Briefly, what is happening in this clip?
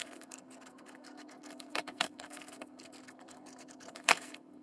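Clear plastic lids pressed and snapped onto plastic meal-prep containers.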